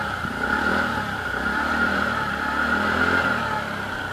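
TVS Ntorq 125 scooter's single-cylinder four-stroke engine revved from near the exhaust, starting suddenly, rising in pitch, then easing back before cutting off near the end. The engine is running on old oil well past its change interval, and the owner calls the sound not too bad.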